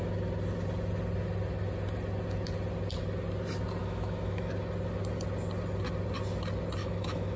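A steady low mechanical hum with a few faint clicks.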